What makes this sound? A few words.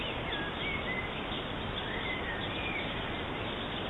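bird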